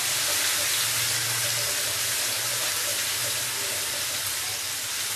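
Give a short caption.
Ginger-garlic paste sizzling steadily in hot oil in an aluminium karahi as it is stirred and lightly roasted.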